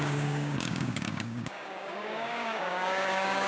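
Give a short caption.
Rally cars driven flat out on a snow-covered stage, engines revving hard with the pitch rising and dropping through quick gear changes.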